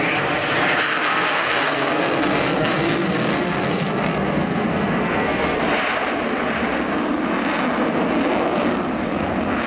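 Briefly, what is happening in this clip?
Eurofighter Typhoon's twin EJ200 turbofan jet engines running at display power as the fighter turns overhead with afterburners lit, a loud steady jet noise.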